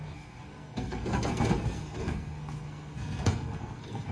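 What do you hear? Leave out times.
Front-loader garbage truck with a Curotto-Can arm at work.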